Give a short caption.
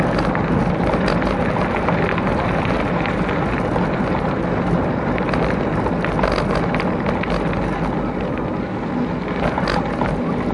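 Bicycle rolling along a gravel path, picked up by a camera mounted on the bike: a steady rumble of tyres on gravel with scattered sharp clicks and knocks from bumps and stones.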